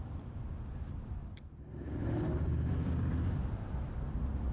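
Motor vehicle passing, its engine rumble swelling to its loudest about two seconds in and then easing off, over a steady low outdoor rumble. A single sharp click sounds just before the swell.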